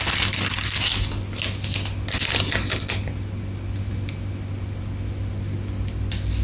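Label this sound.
card pack wrapper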